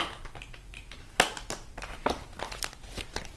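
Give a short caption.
Tarot cards being handled, shuffled and laid down on a stone countertop: irregular light card clicks, slaps and rustles.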